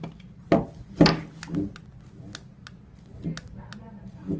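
Knocks and clicks of a remote dog training collar's receiver and its handheld transmitter being handled on a table, with two sharper knocks about a second in followed by a series of light clicks from the remote's buttons and the collar.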